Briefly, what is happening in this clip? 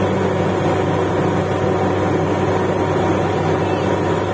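Truck-mounted borewell drilling rig running steadily while drilling, its engine and compressor noise continuous and loud, with the drilling blowing water and rock cuttings out of the hole.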